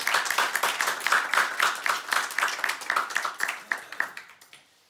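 Audience applause, many hands clapping together, fading out near the end.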